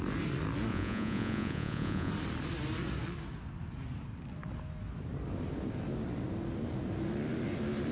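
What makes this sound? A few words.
dirt bike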